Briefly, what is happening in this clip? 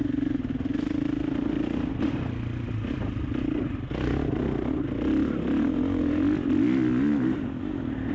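Enduro dirt bike engine ridden hard off-road, revs rising and falling continuously as the rider works the throttle and gears over rough ground.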